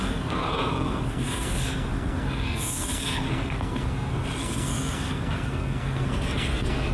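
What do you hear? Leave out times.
Marker pen drawn across a whiteboard in several separate strokes, each a short scratchy squeak, as the lines of a triangle are drawn.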